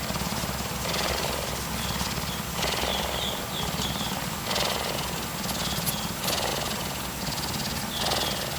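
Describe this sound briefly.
Cougar purring steadily while it is scratched on the face.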